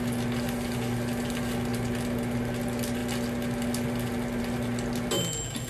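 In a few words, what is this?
appliance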